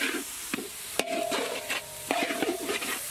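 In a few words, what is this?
stirring pan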